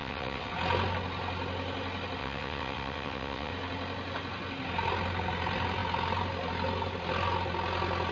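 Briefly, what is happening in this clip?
JCB backhoe loader's diesel engine running under hydraulic load while the backhoe arm digs soil.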